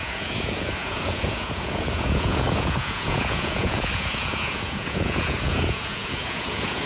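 Jet engines of a Copa Airlines Boeing 737 running as the airliner turns on the runway, growing steadily louder toward the end.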